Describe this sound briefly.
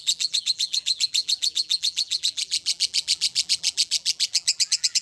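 Fischer's lovebird giving a long 'ngekek' chatter.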